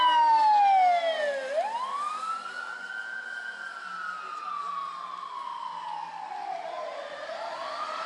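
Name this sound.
siren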